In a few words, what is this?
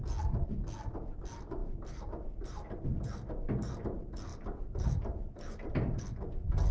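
ratchet wrench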